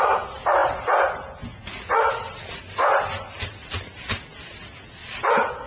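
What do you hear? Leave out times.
A dog barking, about eight short barks at uneven intervals.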